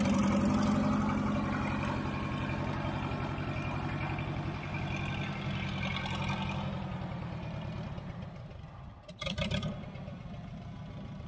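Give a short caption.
Small loader tractor's engine running steadily while it lifts and carries a pallet on its forks.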